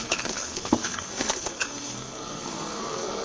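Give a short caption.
Cabin noise of a moving vehicle picked up by a dashboard camera: a steady rumble and hiss with many irregular small clicks and rattles, and a faint steady high whine throughout.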